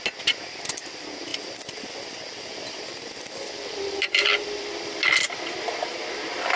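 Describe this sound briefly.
Steel bolts, nuts and washers clicking and clinking as they are handled and fitted into plastic leveling-foot pads.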